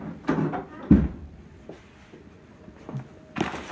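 Oven door being shut, with a single low thud about a second in.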